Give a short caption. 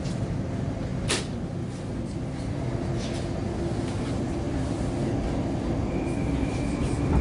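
81-775/776/777 "Moskva-2020" metro train running, heard from inside the carriage: a steady rumble and drive hum that slowly grows louder.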